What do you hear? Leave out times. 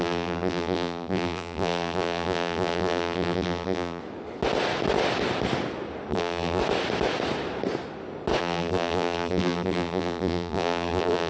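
Aerial fireworks bursting overhead.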